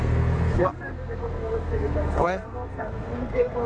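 City street traffic: a passing motor vehicle's low rumble, loudest in the first two and a half seconds and then easing off, under a woman's quiet speech.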